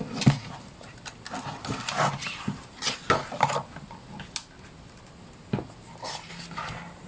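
A hardcover picture book being handled on a wooden table: a soft knock about half a second in, then the cover and pages turned and pressed flat, with scattered paper rustles and light taps.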